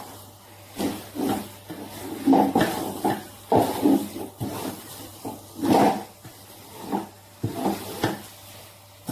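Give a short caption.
Wooden spatula scraping and stirring a dry, cooked-down sesame-and-sugar mixture in an aluminium wok.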